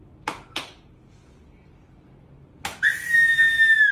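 A few sharp clicks, then a high, steady whistle held for about a second near the end.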